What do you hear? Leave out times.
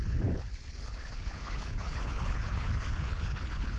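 Loud, steady wind rushing over the microphone.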